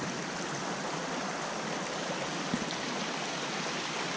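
Shallow stream water running over rocks, a steady rush with no break.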